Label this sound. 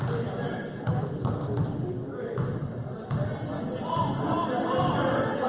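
basketball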